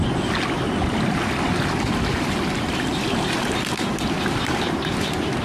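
Shallow water flowing and trickling through a small muddy ditch. About four seconds in come a few sharp clicks and splashes as wet weeds are pulled up and handled.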